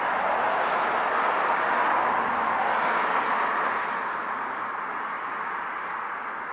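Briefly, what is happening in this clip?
A road vehicle driving past.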